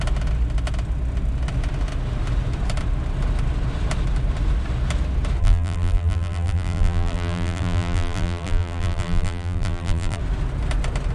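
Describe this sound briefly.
Car cabin noise.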